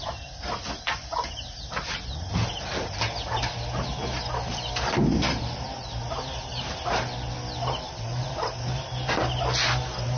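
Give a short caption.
Chickens clucking amid scattered sharp knocks and taps.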